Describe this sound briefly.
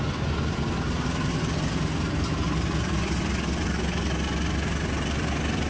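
Diesel locomotive engine running steadily as it hauls a passenger train out of the station, with the coaches rolling past.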